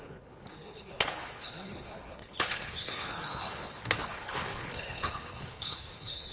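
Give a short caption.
Badminton rally in a large wooden-floored sports hall.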